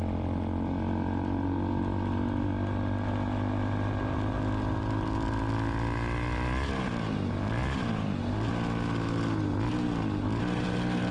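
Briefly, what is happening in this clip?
Yamaha YZF-R25's parallel-twin engine heard through an open SC Project full-system exhaust with the dB killer removed, with the bike under way.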